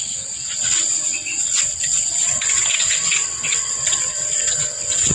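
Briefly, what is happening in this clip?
Several cats crunching dry kibble: irregular crisp clicks, over a steady high-pitched whine.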